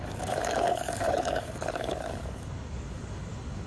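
A loud, harsh, fluttering noise lasting about two seconds, over a steady low rumble of street traffic.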